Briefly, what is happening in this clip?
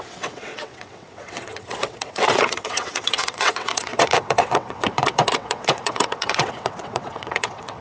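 Many light plastic clicks and rattles as a 2004 Chevrolet Silverado's instrument cluster is worked out of the dashboard by hand.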